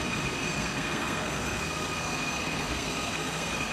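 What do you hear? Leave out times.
Aero L-39 Albatros jet trainers' turbofan engines running on the ground: a loud, steady rush with a high whine held at one pitch.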